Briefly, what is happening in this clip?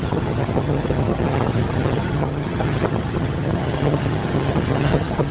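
Wind buffeting the microphone over a steady low boat-engine rumble and water washing, on open river water.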